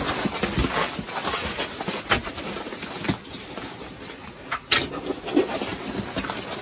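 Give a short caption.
Rustling and scuffing of heavy winter clothing and gear being handled, with gloves set down on a table and a backpack shifted, plus a couple of sharp clicks.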